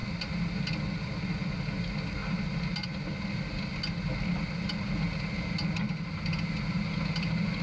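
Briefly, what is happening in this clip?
Vehicle driving along a gravel dirt road: steady engine and road noise with a heavy low rumble and frequent short sharp clicks and rattles.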